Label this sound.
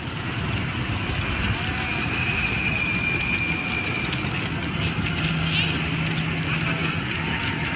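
town ambience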